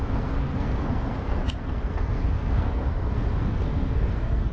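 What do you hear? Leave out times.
Wind rumbling on the microphone of a moving bicycle over busy street traffic.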